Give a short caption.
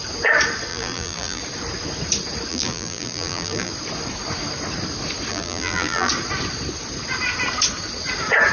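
Crickets chirring, a faint steady high drone.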